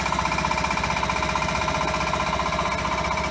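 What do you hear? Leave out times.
Freshly rebuilt 5 HP belt-driven twin-cylinder piston air compressor running steadily, its pump giving a fast even pulsing under a steady whine.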